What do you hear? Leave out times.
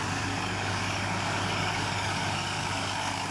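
Sonalika DI-50 tractor's diesel engine running steadily.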